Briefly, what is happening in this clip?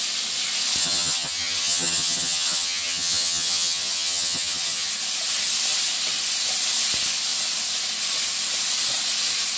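Sliced onion and tomato sizzling in hot oil in a nonstick wok, a steady frying hiss.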